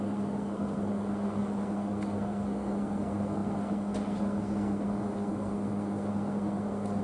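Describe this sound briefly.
Electric locomotive humming steadily at a station platform, its fans and electrics giving an even hum with a constant low tone.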